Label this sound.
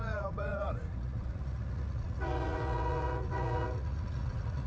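air horn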